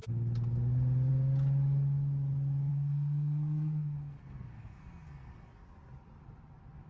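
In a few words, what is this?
car engine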